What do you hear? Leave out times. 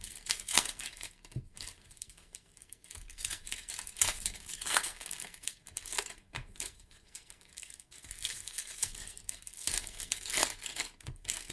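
Trading card packaging (wrappers and plastic wrap) being torn open and crumpled by hand: an irregular run of crinkles and rips, denser and louder in some spells than others.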